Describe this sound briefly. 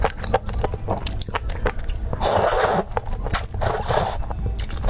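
Close-miked noodle eating: noodles slurped from wooden chopsticks in repeated short bursts, with wet chewing and sharp clicks and scrapes of the chopsticks in the bowl.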